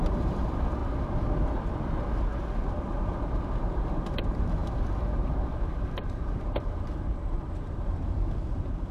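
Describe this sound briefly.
Steady engine and road noise of a moving car, heard from inside the cabin.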